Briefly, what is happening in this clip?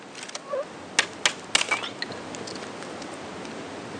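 Dry, weathered dead branches knocking and cracking against each other as they are handled and stacked into a lean-to.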